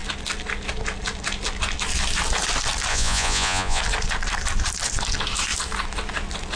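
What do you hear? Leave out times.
A rabbit chewing crisp green shoots close to a microphone: fast, steady crunching that swells and eases in stretches.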